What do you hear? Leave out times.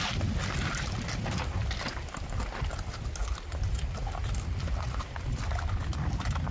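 Hooves of laden pack horses clopping and knocking on a loose, stony trail as they walk, in an uneven run of sharp steps over a low rumble.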